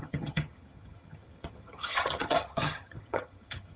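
Clear acrylic stamping block with a rubber stamp handled and set down on a craft mat: a run of light clicks and knocks, the loudest about two and a half seconds in.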